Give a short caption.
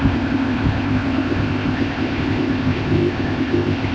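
2006 Saab 9-3's 2.0-litre turbocharged four-cylinder engine idling steadily, heard close up from the engine bay.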